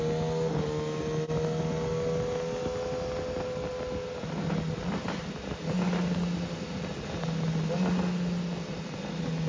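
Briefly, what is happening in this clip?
2018 BMW S1000RR's inline-four engine running under load on a chassis dyno.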